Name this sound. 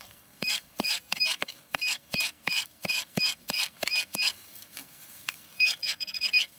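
metal detector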